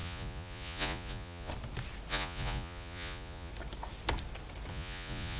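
Computer keyboard keystrokes: a command being typed in short, irregular runs of clicks.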